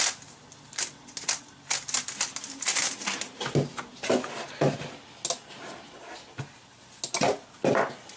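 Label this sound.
Rubik's cube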